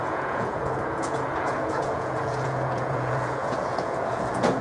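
Steam tank locomotive moving slowly with steam hissing from around its wheels, over a steady low hum. One sharp clank comes near the end.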